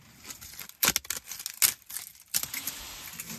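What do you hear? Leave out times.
Handling of a stainless-steel camp wood stove: rustling of kindling and bark being loaded into the open firebox, with a few sharp metal clanks and clicks from the stove's door and grates.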